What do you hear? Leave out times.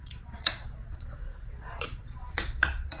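Scattered sharp clicks and taps of eating: a metal spoon against a glass bowl and fingers picking through crab and chicken in gumbo, over a low steady hum.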